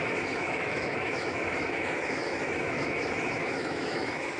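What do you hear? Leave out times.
Propane roofing torch burning with a steady rushing flame as it is played over plastic shrink film.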